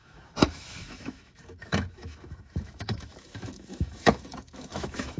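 Broken pieces of a cracked plastic dash top being picked out and handled, giving irregular clicks, knocks and rattles. The sharpest knocks come just under half a second in and about three and a half seconds in.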